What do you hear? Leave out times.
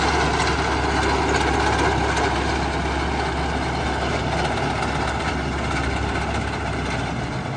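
Fiat 480 tractor's three-cylinder diesel engine running steadily under load while it drives a front-mounted reaper through standing wheat.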